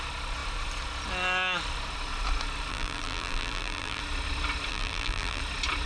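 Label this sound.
engine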